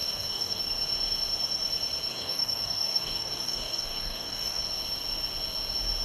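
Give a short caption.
Jungle insect chorus: several steady, high-pitched drones at different pitches layered over one another, with a fainter lower drone beneath.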